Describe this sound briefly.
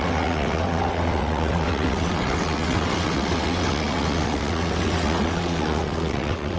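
Long-tail boat's engine running steadily with a strong low hum.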